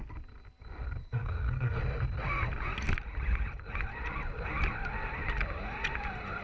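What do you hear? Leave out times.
Electric motor and gear drivetrain of an Axial Wraith RC crawler whining, the pitch rising and falling with the throttle. The truck's body knocks and rumbles as it bounces over rough, stony ground, heard close up from a camera mounted on the truck.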